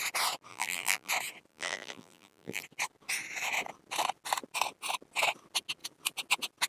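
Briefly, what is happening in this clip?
Marker pen scratching on paper in many short, quick strokes.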